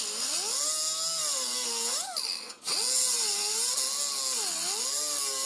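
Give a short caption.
Small cut-off wheel grinding through sheet steel, a steady hiss whose pitch rises and falls as the wheel is pressed into the metal and eased off. Before it comes a series of about a dozen short, sharp bursts.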